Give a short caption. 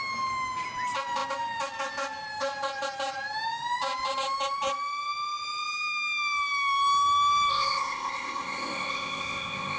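Fire truck siren wailing in slow rising and falling sweeps.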